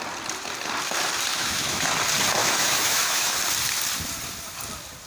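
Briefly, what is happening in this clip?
Wind rushing over a phone's microphone outdoors.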